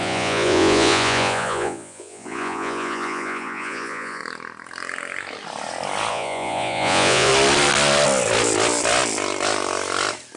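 Off-road dirt bike engine revving hard as it climbs a steep dirt trail, its pitch rising and falling with the throttle. From about two-thirds of the way in, the revs come in short, choppy stabs.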